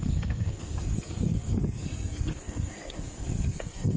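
Wind buffeting the microphone of a camera carried on a moving bicycle: a steady low rumble with a few short knocks and a louder bump near the end.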